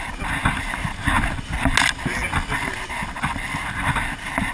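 Handling noise from a GoPro carried by someone walking through grass: irregular rustling and rubbing on the camera's microphone, with a sharp double knock about two seconds in.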